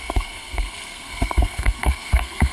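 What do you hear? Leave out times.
Kayak running river rapids.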